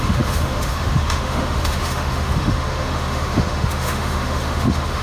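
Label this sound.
calf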